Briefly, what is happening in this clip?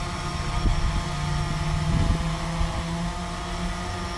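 Camera drone hovering overhead.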